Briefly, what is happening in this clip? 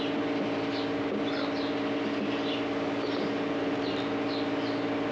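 A steady mechanical hum with small birds chirping irregularly over it, and a few light clicks.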